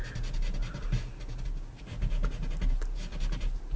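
Paper tortillon (blending stump) rubbing graphite into a small paper drawing tile: faint, soft scratchy strokes in short irregular passes.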